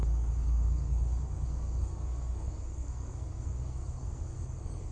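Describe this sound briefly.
Steady, high-pitched insect chorus.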